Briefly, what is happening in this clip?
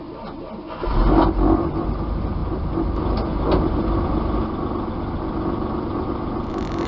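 Old Dodge military truck's engine being started: a few clicks.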